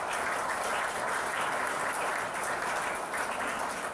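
Audience applauding, a dense, steady clapping that tapers off near the end.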